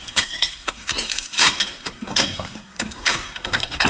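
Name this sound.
metal clinking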